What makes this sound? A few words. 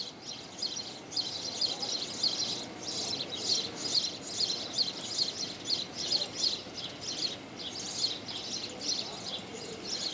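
bird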